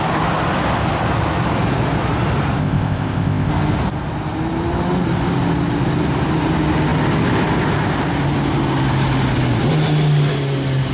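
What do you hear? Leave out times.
Street traffic of motorcycles and cars driving past, their engines rising and falling in pitch as each goes by, with some revving.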